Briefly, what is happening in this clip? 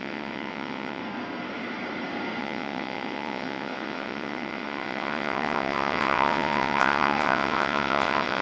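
Boeing 747 Shuttle Carrier Aircraft's four jet engines running at taxi power: a steady engine whine over rushing noise.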